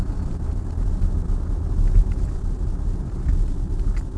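Steady low road and tyre rumble inside a Tesla Model Y's cabin as the car slows under regenerative braking.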